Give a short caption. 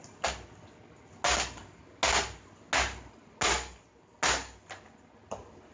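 A Samsung notebook laptop being trodden on in flat shoes.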